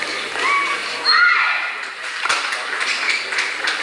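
Badminton rally: sharp clicks of rackets hitting the shuttlecock, with badminton shoes squeaking on the court mat, loudest a little over a second in.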